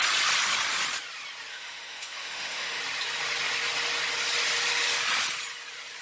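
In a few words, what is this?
chipping hammer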